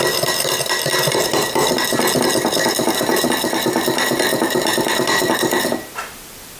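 Metal spoon stirring lemon juice and sugar in a small glass bowl, a quick run of clinks and scrapes against the glass that stops about five and a half seconds in.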